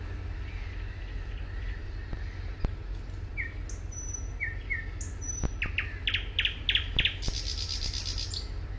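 Thrush nightingale singing: scattered short notes and high whistles, then a run of loud repeated notes. A fast, dry rattle follows near the end.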